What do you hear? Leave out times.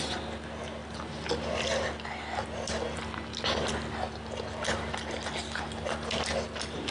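Close-miked chewing of fish curry and rice: soft wet mouth sounds with scattered sharp smacks and clicks.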